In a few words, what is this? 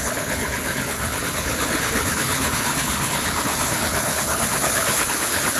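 train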